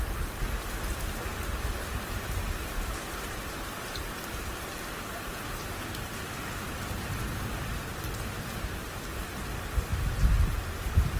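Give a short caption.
Steady rain falling on the ground and surrounding surfaces, an even hiss of drops.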